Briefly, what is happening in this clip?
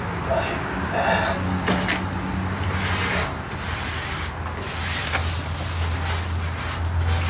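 Hands rubbing and pressing a glued paper cut-out flat onto a vinyl-wrapped car fender, with light rustling and a few small clicks.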